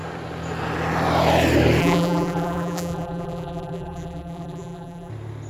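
A vehicle passes on the road, swelling to a peak about one and a half seconds in and falling in pitch as it fades away, over a steady low engine hum.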